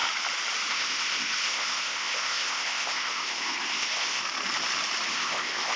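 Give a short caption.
Water gushing steadily from a large pipe outlet, pouring onto a bather beneath it and splashing into a shallow channel.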